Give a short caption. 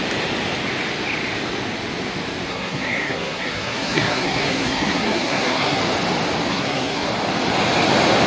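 Small waves breaking and washing up a sandy beach in a continuous surf wash that swells louder a couple of times, with wind buffeting the microphone.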